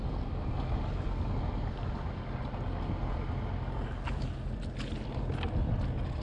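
Strong wind buffeting the microphone as a steady, loud rumble, with a few sharp clicks in the second half.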